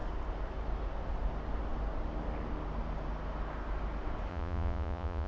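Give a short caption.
Class 70 diesel locomotive running light and approaching, its GE PowerHaul V16 engine giving a steady deep rumble.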